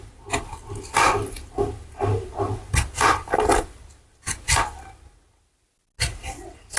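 Knife chopping a watermelon: a run of irregular sharp knocks, with two short pauses in the second half.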